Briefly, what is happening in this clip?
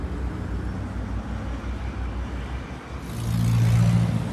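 Outdoor road traffic noise: a steady wash of passing cars and other vehicles on a city road.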